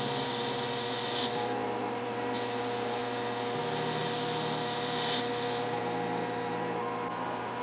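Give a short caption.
Metal lathe running under power with a steady gear whine, its tool cutting away the steel tube of a drive shaft.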